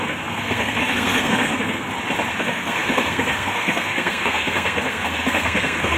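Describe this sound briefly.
Express train coaches behind a WAP-5 electric locomotive passing close by at high speed: a loud, steady rumble and rattle of wheels over rail joints.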